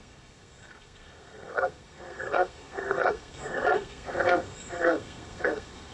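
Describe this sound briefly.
A frog croaking.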